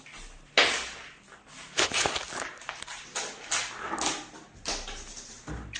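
Hand trowel and bare hand scraping and spreading a crumbly sand-and-cement mortar bed over a concrete slab for floor tiles, in a run of irregular scraping strokes.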